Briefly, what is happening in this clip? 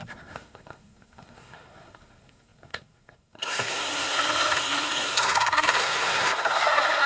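Small cordless drill driving a hole saw through a wooden panel.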